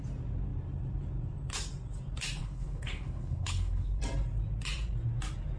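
Tarot cards being handled: a soft thump at the start as a card is set down on the cloth-covered table, then sharp card clicks from about one and a half seconds in, roughly one every two-thirds of a second, over a low steady hum.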